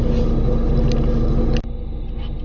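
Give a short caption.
Steady low hum of a stopped car idling.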